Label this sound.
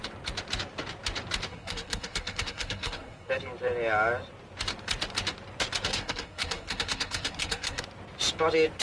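typewriter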